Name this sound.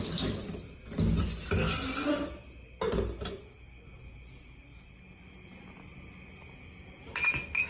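water tap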